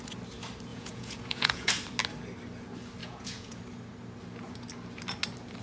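Silver bullion bars clinking and clacking against each other as they are handled in a display tray: scattered sharp metallic clicks, the loudest cluster about one and a half seconds in and a few more near the end, over a steady low electrical hum.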